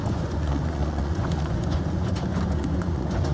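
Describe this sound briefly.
Komatsu D65E bulldozer's diesel engine running steadily.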